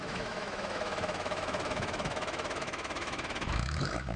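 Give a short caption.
Engine revving several times, its pitch climbing and falling in long sweeps.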